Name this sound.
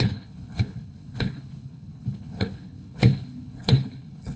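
banana blossom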